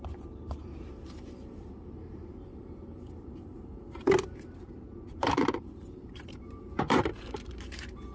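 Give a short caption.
Plastic toiletry containers and bottles clacking and knocking as they are set down and shuffled in a car's plastic glove box.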